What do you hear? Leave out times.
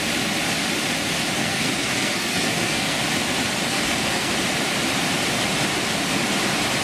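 Whitewater of a swollen torrent pounding over rocks below a waterfall.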